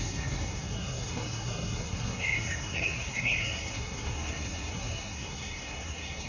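Outdoor street ambience: a steady low hum under a few short, high bird chirps about two and a half seconds in.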